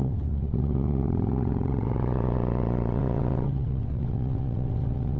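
Harley-Davidson Street Glide's V-twin engine under way: its pitch dips under half a second in, climbs steadily for about three seconds as the bike accelerates, then drops off around three and a half seconds in and settles to an even run.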